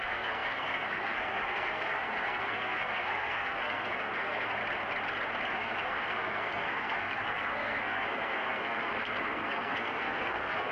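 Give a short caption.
Large crowd of tennis spectators applauding a won point. The applause starts suddenly and keeps up steadily throughout.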